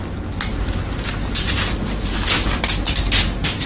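Thin plastic protective film on a new smartphone crackling and rustling as the phone is handled and turned over, in a quick run of short crackles.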